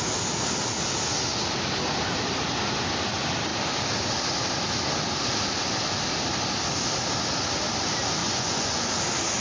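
Turbulent white water pouring over a concrete weir and churning below it: a steady, dense rushing noise without a break.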